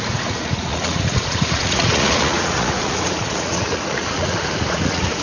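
Small sea waves lapping and splashing among shoreline rocks, with wind rumbling on the microphone.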